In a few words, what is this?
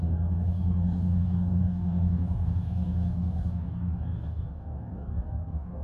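engine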